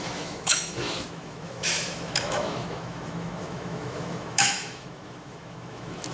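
Metal Allen key clinking and clicking against hex bolt heads as furniture bolts are tightened by hand: a few separate sharp metal clicks, the loudest about four and a half seconds in.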